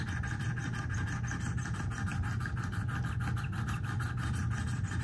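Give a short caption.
Sharpening stone on a Wicked Edge guided sharpener rubbing along a knife edge in steady, repeated strokes. These are the first passes at a 16.4° angle over a freshly marker-coloured bevel, to check where the stone meets the edge.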